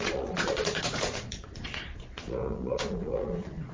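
A dog whining faintly in two drawn-out, wavering stretches, one at the start and one past the middle, with light clicks of tarot cards being shuffled.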